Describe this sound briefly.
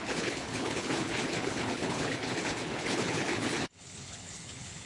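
Heavy hail falling: a loud, dense hiss of countless small impacts of hailstones on the road, vehicles and roofs.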